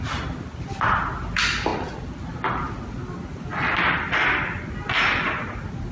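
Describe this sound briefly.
Hands handling and setting down the parts of a fingerprint door lock.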